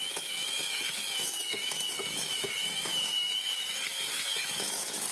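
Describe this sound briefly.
Electric hand mixer running with a steady high whine, its beaters creaming butter and sugar in a bowl for a cake batter.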